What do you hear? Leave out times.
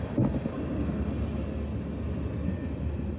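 Freight train of tank and hopper cars rolling past, wheels rumbling and hissing on the rails with a few sharp clanks, the sound gradually fading.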